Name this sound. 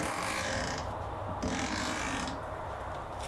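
car diffuser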